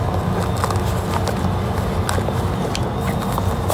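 Hands handling a drysuit and its plastic chest valve and connector, giving a few faint, light clicks and rustles over a steady low hum.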